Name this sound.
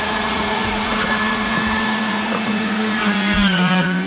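electric juicer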